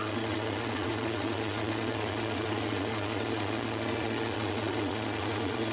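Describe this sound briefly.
Metal lathe running steadily with a low, even hum while turning a steel workpiece.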